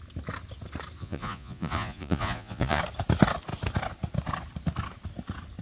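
A racehorse galloping on a dirt track: a fast, rhythmic drumming of hoofbeats that grows louder as the horse passes close by about three seconds in, then fades as it gallops away.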